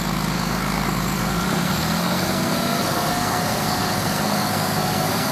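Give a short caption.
Cummins ISB 6.7 inline-six turbo diesel running steadily at idle.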